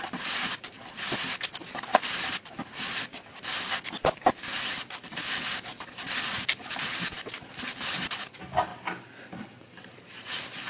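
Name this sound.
rubbing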